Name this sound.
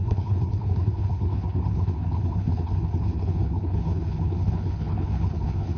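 car engine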